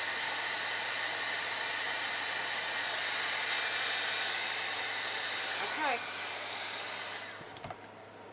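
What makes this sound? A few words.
heat gun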